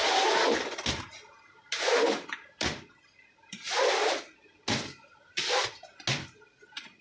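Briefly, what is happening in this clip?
A rubber squeegee is pushed in several strokes over plastic film on a foamy wet rug, each a scraping swish ending in a click.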